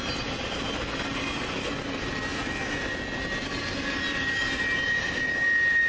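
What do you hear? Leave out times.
Canadian Pacific double-stack intermodal container train passing close by, its wheels rumbling steadily on the rail.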